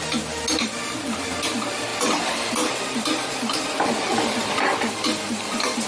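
Onion and desiccated coconut being stirred as they fry in a pan: a utensil scrapes and knocks against the pan in irregular strokes over a faint sizzle.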